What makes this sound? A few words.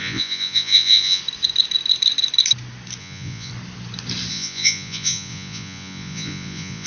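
carburetor parts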